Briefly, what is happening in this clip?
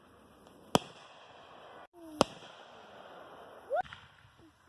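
Aerial fireworks going off.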